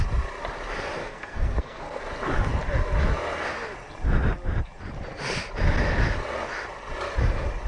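Suzuki Van Van 125 single-cylinder engine revving in uneven bursts while the bike labours up a loose rocky climb, with irregular low rumbles and knocks on the helmet microphone.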